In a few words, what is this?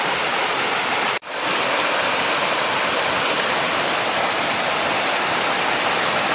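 water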